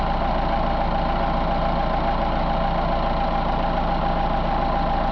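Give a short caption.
John Deere 4045T four-cylinder turbocharged diesel engine idling at a steady, unchanging speed, with a steady high tone above the engine note.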